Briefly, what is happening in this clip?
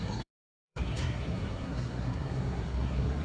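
Small birds chirping.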